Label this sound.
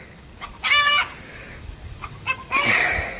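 chicken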